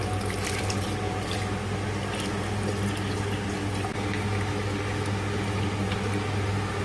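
Water poured from a bowl into an aluminium pressure cooker of chicken gravy, a steady splashing pour, with a steady low hum underneath.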